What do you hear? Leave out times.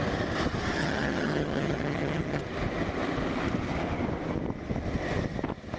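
A convoy of eight-wheeled armoured vehicles driving past one after another: a continuous heavy rumble of diesel engines and tyres, with a whine rising above it from each vehicle as it passes.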